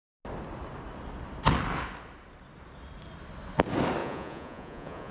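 Sky-shot firework shells going off: two sharp bangs about two seconds apart, each trailing off in a fading rumble. The sound starts about half a second in.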